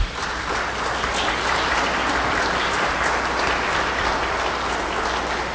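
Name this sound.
applause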